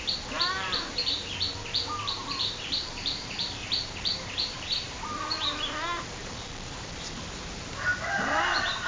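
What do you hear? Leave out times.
Several short cat mews.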